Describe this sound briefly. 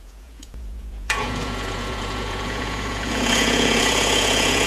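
A few small clicks as a Forstner bit is fitted and a keyed drill chuck is tightened.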